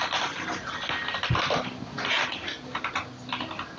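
Computer keyboard typing: irregular key clicks, in short runs with brief pauses.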